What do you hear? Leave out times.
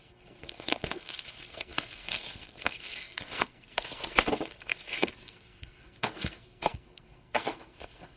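Plastic wrapping on trading card packaging being torn open and crinkled by hand.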